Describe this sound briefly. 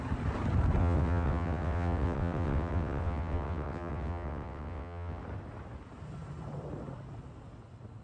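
Car on the move.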